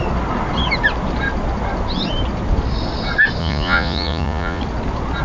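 Songbirds at a feeder giving short, scattered chirps and call notes, with one brief louder call a little under three and a half seconds in.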